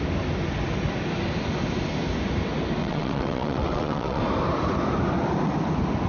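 Steady loud roar on an airport apron: jet aircraft engine noise, growing a little louder in the second half.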